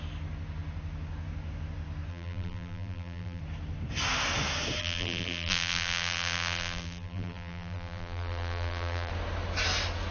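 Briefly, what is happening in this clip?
Semi-truck diesel engine running.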